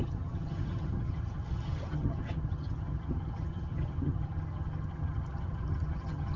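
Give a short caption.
Boat's motor running steadily at trolling speed, a low steady hum.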